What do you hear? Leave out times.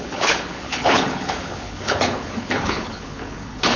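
Sheet-metal front panel of an LG air-conditioner outdoor unit clanking and rattling as it is unscrewed with a cordless drill-driver and worked loose: a string of sharp knocks.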